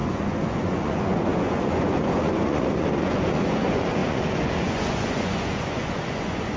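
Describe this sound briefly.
Ocean surf on a sandy beach.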